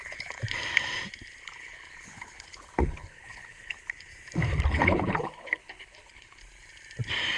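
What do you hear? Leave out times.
Diver breathing underwater through a regulator.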